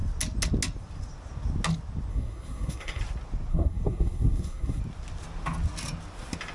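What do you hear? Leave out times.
Bricklaying work: scattered knocks and clicks of bricks being set and a steel trowel tapping and scraping, over an uneven low rumble.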